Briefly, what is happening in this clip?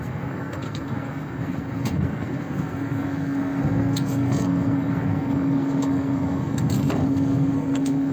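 Street ambience heard from above.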